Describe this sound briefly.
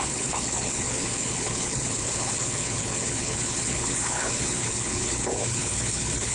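Chicken pieces with potatoes and pineapple chunks cooking in their juices in a pot, a steady sizzling hiss, while a utensil stirs them and knocks sharply against the pot now and then.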